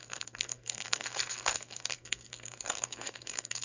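Small foil blind-bag packet crinkling and crackling irregularly as it is worked open by hand.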